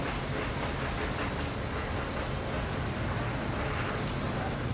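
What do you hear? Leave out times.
Steady din of road traffic, with vehicle engines running close by and faint voices in the background.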